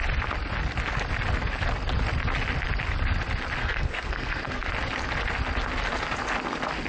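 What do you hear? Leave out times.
Riding noise from a mountain bike on the move.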